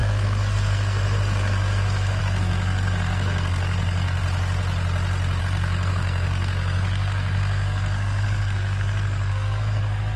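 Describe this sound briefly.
Four-cylinder diesel tractor engine of about 100 HP, swapped into a Mahindra tractor, running steadily under load as it pulls a disc harrow through ploughed soil.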